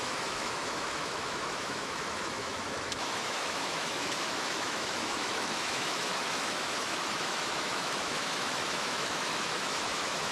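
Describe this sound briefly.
Mountain stream rushing and splashing over rocks in a steady flow.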